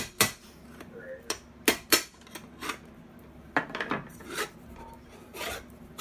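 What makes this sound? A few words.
hand tools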